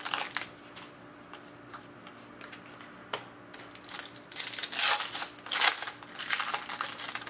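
Sports trading cards and their foil pack wrapper being handled: bursts of rustling and crinkling as the cards are pulled out and shuffled, with a single sharp click about three seconds in, over a faint steady hum.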